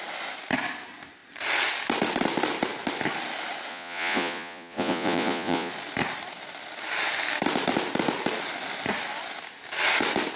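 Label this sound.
fireworks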